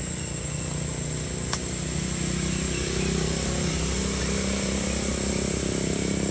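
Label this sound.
traffic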